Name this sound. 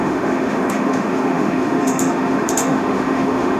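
computer keyboard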